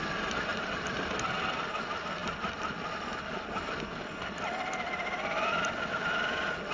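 Traxxas E-Maxx RC monster truck's electric drive whining faintly, its pitch rising and falling with the throttle and climbing about four and a half to five and a half seconds in, with a few faint ticks.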